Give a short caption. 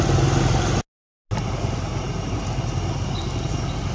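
A motor engine running steadily at idle, a low hum.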